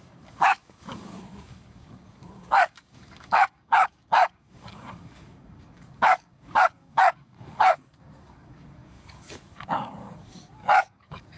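A small dog barking at a snow shovel pushed toward it: about eleven sharp barks in short runs, the busiest run near the middle.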